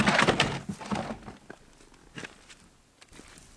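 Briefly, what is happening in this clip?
Footsteps on gravel and knocks from handling gear.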